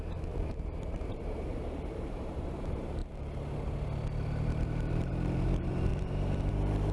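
BMW R 1250 RT's boxer twin engine running under way with wind rush, its pitch climbing steadily through the second half as the bike accelerates.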